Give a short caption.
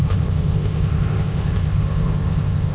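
Off-road race limousine's engine idling: a steady low hum with a light, even ticking over it.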